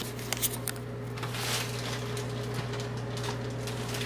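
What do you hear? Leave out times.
Kitchen dishes and utensils clinking and knocking.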